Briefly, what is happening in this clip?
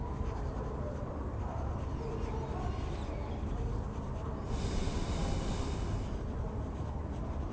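A quill scratching on parchment in six short spells of writing, over a steady low rumble of room ambience.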